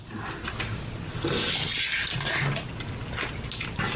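A small packet crinkling and rustling in the hands, loudest for about a second and a half in the middle, with scattered light clicks and taps of packaging.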